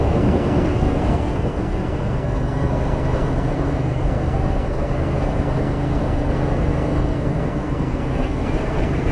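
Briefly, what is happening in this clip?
Royal Enfield Interceptor 650's parallel-twin engine running at cruising speed from the rider's seat, over steady wind and road noise.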